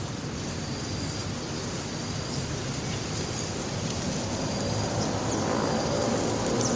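Outdoor ambience of insects: a faint steady hiss with a short high chirp repeating about once a second. A low rumble builds near the end.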